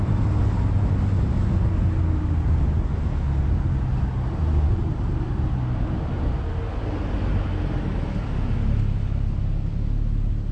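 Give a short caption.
Car engine heard through a hood-mounted camera: running low at a stop.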